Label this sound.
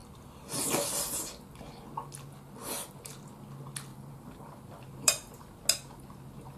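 spoon and bowl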